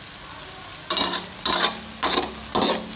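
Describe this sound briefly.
Spatula scraping and knocking against a wok as eggs, onions, chillies and curry leaves are stirred, over a steady sizzle of frying oil. The scraping comes in bouts.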